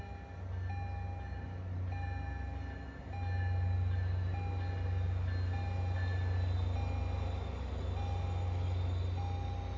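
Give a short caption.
Commuter-train diesel locomotive approaching and passing close by.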